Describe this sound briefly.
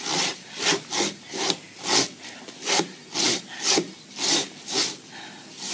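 Hand cutting into a palm tree trunk.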